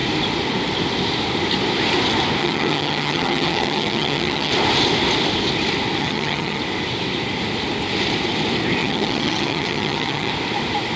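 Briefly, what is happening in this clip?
Steady outdoor background noise: a continuous, even rushing sound that swells gently now and then, with no distinct calls or impacts.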